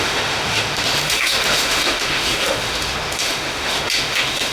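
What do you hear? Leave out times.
Eating sounds: the crisp coating of fried chicken crackling as gloved hands tear it apart, with chewing, in many short irregular crackles over a low steady hum.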